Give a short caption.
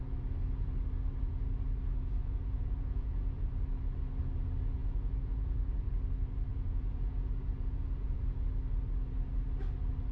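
Double-decker bus driving along, heard from its upper deck: a steady low engine and road rumble with a constant hum.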